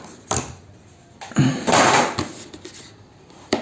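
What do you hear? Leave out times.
Cardboard box packaging being handled.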